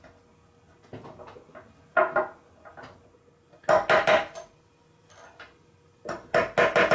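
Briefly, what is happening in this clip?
A small hammer tapping on a cast metal vise screw nut set into a recess in a wooden bench, making short, ringing metallic clinks.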